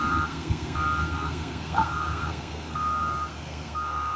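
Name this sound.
reverse alarm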